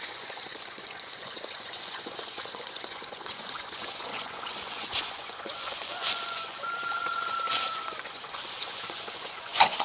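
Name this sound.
outdoor ambience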